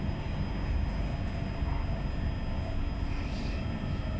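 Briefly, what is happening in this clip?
Interior of an SMRT C151 metro train running along the track.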